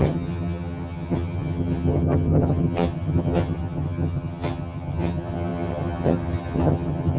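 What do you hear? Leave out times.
Bangladesh Railway intercity passenger train running at speed: a steady rumble of the coaches with the clatter of wheels over rail joints, sharp clicks coming at uneven intervals.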